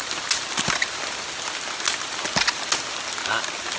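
A bolo knife cutting into an abaca stalk to lift the fibre strips (tuxying): a few sharp knocks and snaps, the loudest about half a second in, over a steady hiss.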